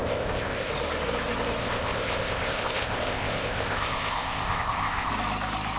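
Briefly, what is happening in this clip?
Water rushing down a small concrete spillway into a pipe, with a whine that rises slowly and steadily in pitch as the miniature hydroelectric turbine spins up.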